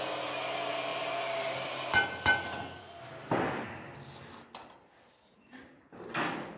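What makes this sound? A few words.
hammer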